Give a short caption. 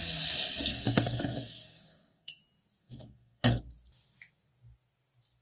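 Belt grinder's electric motor switched off and winding down.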